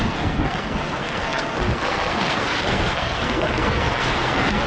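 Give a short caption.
Wind buffeting the microphone over water lapping around a shallow rock shelf.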